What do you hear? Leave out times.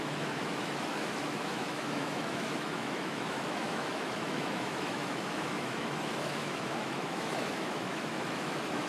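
Steady wash of indoor swimming-pool noise: water sloshing and lapping around people wading waist-deep.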